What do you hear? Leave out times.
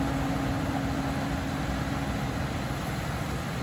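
Case IH 2388 combine running steadily at working speed.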